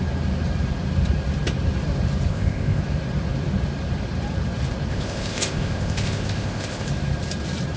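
Steady low rumble of Airbus A380 cabin noise during taxi, heard inside the passenger cabin, with a few faint clicks.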